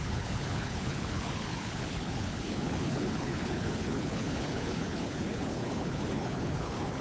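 Large ocean waves breaking over rocks and onto a beach: a loud, steady rush of surf.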